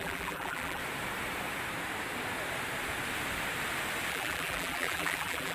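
Swollen floodwater rushing over a weir and through rocks: a steady, loud noise of churning water.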